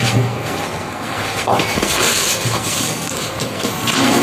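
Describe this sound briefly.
A few scattered clicks and knocks inside a Sigma elevator car as the door-close button is pressed, over a faint low steady hum.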